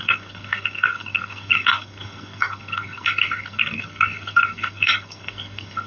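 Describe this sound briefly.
Metal spoon stirring a thick mixture in a cut-glass bowl, clinking and scraping against the glass in irregular taps with a ringing tone.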